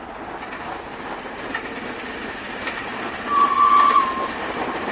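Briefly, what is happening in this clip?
Gresley A3 three-cylinder steam locomotive 4472 Flying Scotsman working a train past at close range. Its sound builds to a peak as the engine passes.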